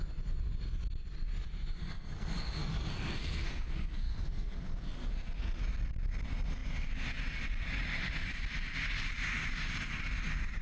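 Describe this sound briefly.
Northrop F-5 fighters' twin General Electric J85 turbojets running at taxi power as the jets roll past: a steady high turbine whine over a low rumble.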